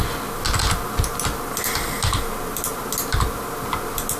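Computer keyboard keys being pressed in short, irregularly spaced taps.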